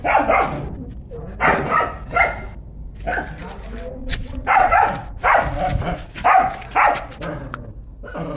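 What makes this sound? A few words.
dog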